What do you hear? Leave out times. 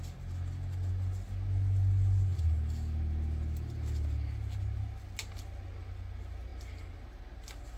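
Light clicks and scrapes of a Morgan silver dollar being worked into a tight-fitting hole in a Dansco coin album.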